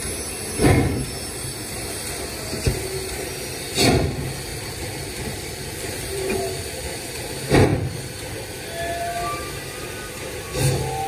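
Pere Marquette 1225, a 2-8-4 Berkshire steam locomotive, with a steady hiss of steam and a loud exhaust chuff every three to four seconds, four in all.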